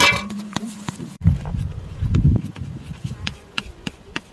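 A short, loud scrape of dough off the side of a metal mixing bowl. Then, from about three seconds in, light, sharp pats, roughly three a second, as a ball of dough is shaped between plastic-gloved hands.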